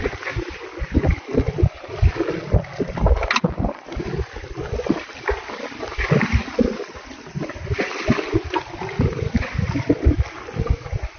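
Small waves slapping and splashing against the hull of an inflatable boat in a light chop, an irregular run of low thumps and splashes. A single sharp click sounds about three and a half seconds in.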